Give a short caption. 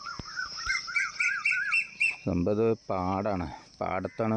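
A bird calling in a quick run of short repeated notes that step upward in pitch, over a steady high chirring of crickets.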